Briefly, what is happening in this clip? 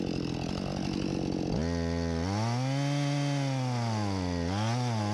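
Husqvarna 576XP two-stroke chainsaw cutting into a poplar trunk at full throttle.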